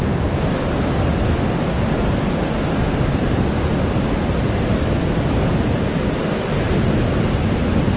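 Steady rushing of whitewater in a rocky creek and waterfall, mixed with wind on the microphone.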